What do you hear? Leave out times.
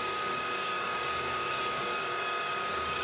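Milling machine spindle running at a steady speed with a high whine while a small drill bit in its chuck drills a set-screw hole in a metal block.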